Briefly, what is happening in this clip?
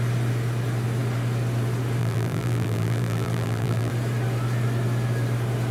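Steady low machine hum with an even hiss over it, unchanging throughout.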